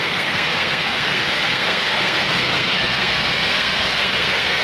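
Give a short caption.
Heavy rain pouring steadily onto waterlogged ground and pavement, a dense, even hiss.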